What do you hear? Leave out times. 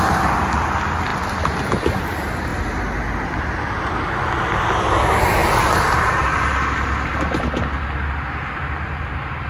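Cars driving through a railroad crossing.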